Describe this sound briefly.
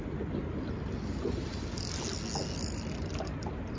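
Steady low rumble of wind buffeting the microphone on open water, with a few faint light ticks.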